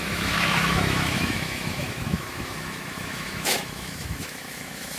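A motor vehicle's engine passes by, growing louder to a peak about a second in and then fading away. A single sharp click comes a little before the end.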